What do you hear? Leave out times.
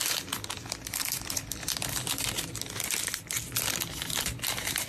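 Diamond-painting supplies being handled: plastic rustling and crinkling in several stretches.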